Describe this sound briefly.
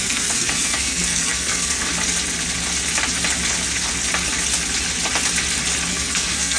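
Food sizzling and frying on a hot iron griddle, stirred and turned with a metal spatula, with many small clicks and a couple of sharper knocks late on.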